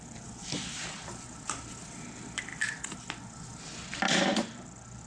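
Hand tools being handled on a wooden workbench: scattered light clicks and ticks, with one louder short knock about three-quarters of the way through.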